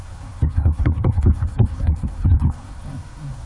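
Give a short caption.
Computer keyboard typing, heard as irregular dull thuds over a steady electrical hum.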